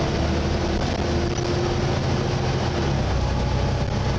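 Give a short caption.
Volvo B7TL double-decker bus on the move, heard from the upper deck: its diesel engine and driveline run with several pitched whines that slide up and down as the speed changes, over a loud, steady whoosh from the engine cooling fan, the "mad hoover" sound.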